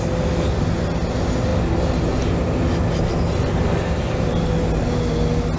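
Hydraulic pump of a custom-built RC excavator running with a steady hum of several held tones as the boom and bucket move. The pitch shifts a little about five seconds in.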